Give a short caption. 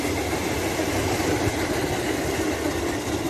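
A CC206 diesel-electric locomotive running past, its engine drone mixed with wheels clacking over the rail joints.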